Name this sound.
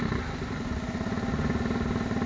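motorcycle engine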